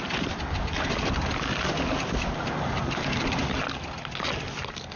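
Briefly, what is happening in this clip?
Hardtail mountain bike rolling down a rocky trail: tyres crunching over stones.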